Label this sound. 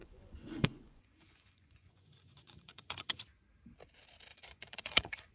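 scissors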